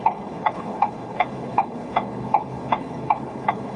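A car's indicator relay clicking inside the cabin: a steady, even tick about two and a half times a second, over faint low cabin noise.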